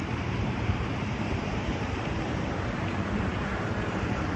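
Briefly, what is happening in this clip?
Steady low rumble of road traffic mixed with wind noise on the microphone.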